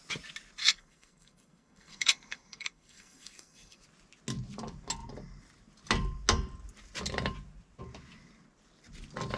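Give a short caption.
Sharp metal clicks of tools being handled.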